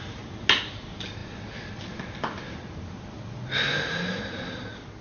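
A man's heavy breathing and sighs, with a few sharp clicks, the loudest about half a second in, and a longer sigh near the end.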